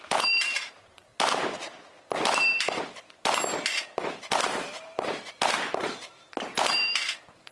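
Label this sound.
gunshots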